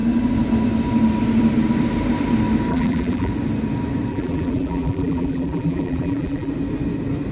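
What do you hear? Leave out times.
Express passenger train's coaches rolling past at speed: a steady heavy rumble of wheels on rail.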